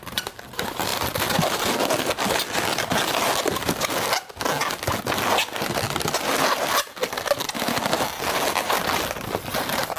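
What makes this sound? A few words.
balloons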